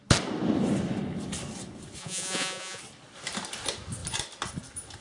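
A single rifle shot fired close by, a sharp crack whose report rolls away over about a second. It is followed by rustling and knocking of clothing and rifle gear as a shooter moves from prone to sitting.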